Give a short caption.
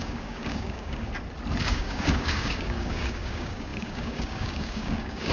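Mountain bike riding along a leaf-covered dirt trail: wind rushing on the microphone over tyre noise on dry leaves and dirt, swelling and easing.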